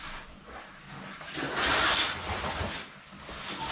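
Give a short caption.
Heavy curtains being pulled open along their rail.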